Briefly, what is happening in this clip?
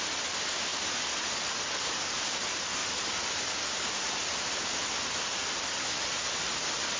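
Revson Fountain's many vertical water jets splashing back into the basin: a steady, unbroken rush of falling water.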